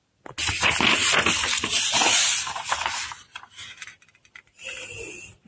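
A sheet of printer paper rustling and crackling as it is handled, in a dense stretch of about three seconds, with a fainter rustle about four and a half seconds in.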